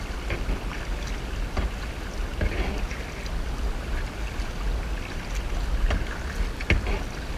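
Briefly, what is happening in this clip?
Kayak paddling: irregular splashes and drips of water from the paddle blades, over a steady low rumble.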